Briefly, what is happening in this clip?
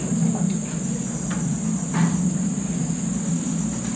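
Steady high-pitched insect chorus, crickets trilling without a break, over a low hum with occasional soft clicks.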